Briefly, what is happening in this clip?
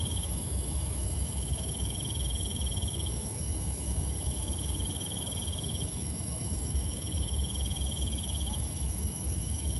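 Night insect chorus: a steady high-pitched trill.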